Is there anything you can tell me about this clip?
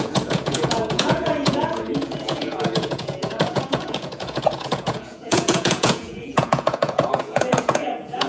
Sound effects > Other
Don't mind the background noises this house has more than 1 person anyways keyboard pressing noise and keyboard sounds from Logitech well i forgot the model but it says K400r on the back